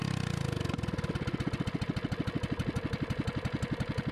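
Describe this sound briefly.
Small boat engine running on test.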